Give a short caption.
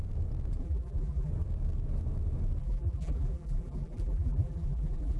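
Tyres on a gravel road heard from inside a moving car.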